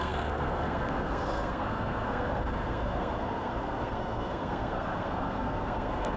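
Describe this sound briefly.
Road traffic on a busy highway heard from a moving bicycle, vehicles passing in a steady noise with deep rumbles as larger ones go by, mixed with wind on a chest-mounted action camera's microphone.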